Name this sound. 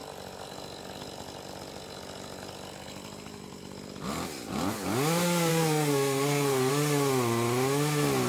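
chainsaw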